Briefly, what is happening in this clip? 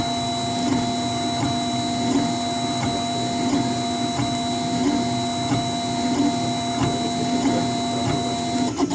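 Printrbot Simple Metal 3D printer printing, its motors giving a steady whine.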